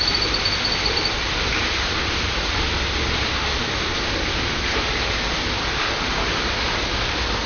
Botanischer Garten, Philosophenweg, Oldenburg - tropical house
short walk within the small tropical house of the Botanischer Garten, Oldenburg.
(Sony PCM D50, OKM2)